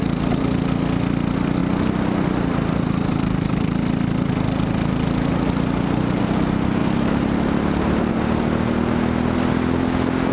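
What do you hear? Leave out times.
Briggs & Stratton LO206 single-cylinder four-stroke kart engine running at racing speed.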